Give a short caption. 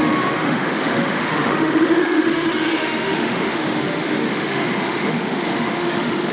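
Steady din of a busy public ice rink: many voices chattering, mixed with the hiss and scrape of skate blades on the ice.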